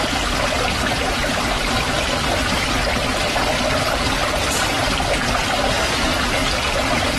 Sound effects > Animals
The stream in El Prieto Canyon near Altadena, California, USA. the night of February 26, 2020. recorded with the Zoom H1 onboard mics. Begins with the frogs silent, then they build up.
forest, frogs, night, stream